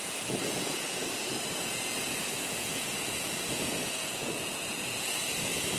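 Two-car diesel railcar train, a KiHa 125 leading and a KiHa 47 behind, running slowly in the distance: a steady engine rumble with a steady hiss over it.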